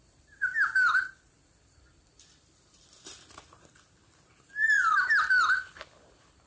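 Fluty whistled call of a black-naped oriole (kepodang): a short phrase of downward-slurred notes about half a second in, and a longer one around four and a half seconds in. Faint rustling and ticks come between them.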